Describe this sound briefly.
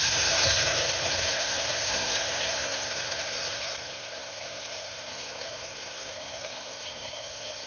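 Food frying in hot oil in a pressure cooker pot.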